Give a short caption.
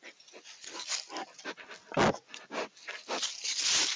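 Black bear sniffing and snuffling right at the trail camera's microphone in a rapid run of short breathy sniffs.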